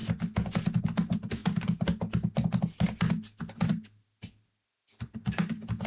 Sound effects > Objects / House appliances
Typing With Long Nails
The sound of someone with a manicure typing on a keyboard.
clicks, laptop, type, fingers, macbook, clicking, typing, nails, mouse, writing, secretary, touchpad, keyboard, computer, click, office